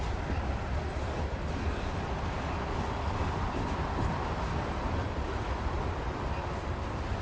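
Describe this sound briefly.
Freight train's boxcars rolling slowly past, a steady low rolling noise of steel wheels on rail.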